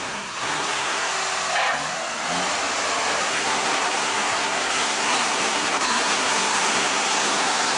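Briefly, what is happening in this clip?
Kubota ARN460 crawler combine harvester running loud and steady under working load as it drives into and cuts standing rice.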